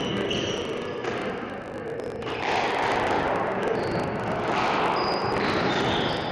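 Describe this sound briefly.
Squash rally.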